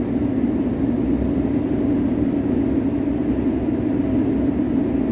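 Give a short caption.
Steady rumble of a freight train of tank wagons rolling slowly through a station.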